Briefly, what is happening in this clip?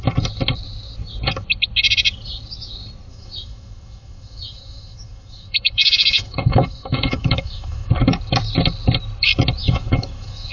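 A tit at a wooden nest box's entrance hole, heard from inside the box: about five short, buzzy scolding calls, spread out, among clusters of scratching clicks and hollow knocks as its claws and bill work at the wood of the hole.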